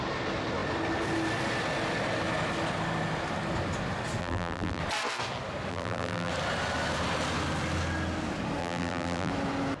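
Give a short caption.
Scania V8 truck engine running on the road, its pitch rising and falling with the revs, with two brief sharp sounds along the way.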